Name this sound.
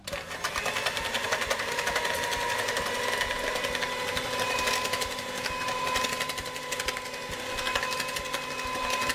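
hand mixer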